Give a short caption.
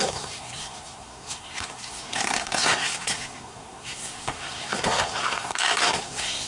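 Paper and packaging handled by hand.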